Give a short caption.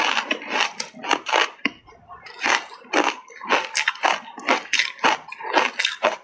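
Ice coated in matcha tea powder being bitten and chewed, a dense run of sharp, irregular crunches.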